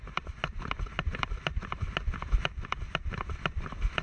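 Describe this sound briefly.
A dog running on desert gravel, heard through a camera strapped to it: quick paw falls crunching on stones, with low thumps from the bouncing mount and wind buffeting.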